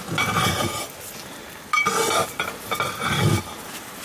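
A long metal ladle stirring rice in a metal cooking pot, scraping and clinking against the pot in several short strokes, with one sharp clink about two seconds in.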